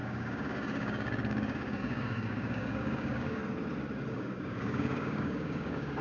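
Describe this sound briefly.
Road traffic: the engines of passing vehicles, swelling and fading as each goes by.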